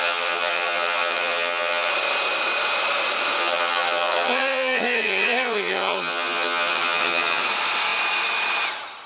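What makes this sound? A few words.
hair dryer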